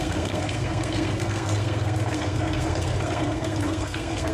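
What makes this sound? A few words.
kitchen tap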